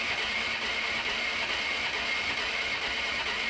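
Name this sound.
engine starter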